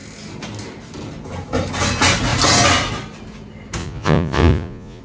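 Kitchen clatter: a short stretch of rustling noise about two seconds in, then three quick, sharp knocks about four seconds in.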